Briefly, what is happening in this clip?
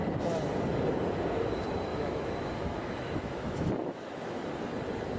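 Steady low rumble of aircraft on the airport apron, with a faint, thin high-pitched whine running through it.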